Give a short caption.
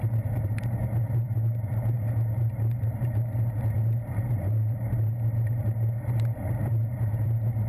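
Steady low rumble of a bicycle riding on wet pavement, heard through a handlebar-mounted GoPro Hero 2 in its waterproof housing: wind and road vibration, with traffic noise mixed in.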